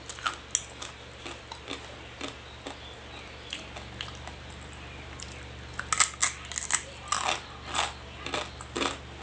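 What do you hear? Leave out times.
Close-up crunching bites and chewing of dry, uncooked instant noodles, sharp crackling crunches throughout.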